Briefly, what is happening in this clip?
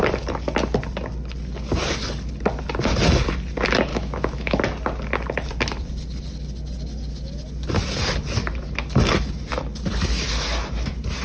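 Gloved hands crushing and crumbling clumps of dried Ajax, Pine-Sol and Palmolive paste into powder in a plastic tub.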